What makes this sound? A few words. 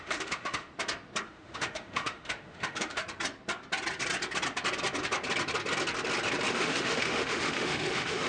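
aircraft radial engine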